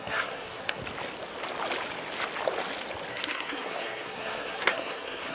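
Steady outdoor rushing noise, with a few faint clicks and knocks scattered through it.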